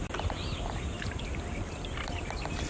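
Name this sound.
pouring water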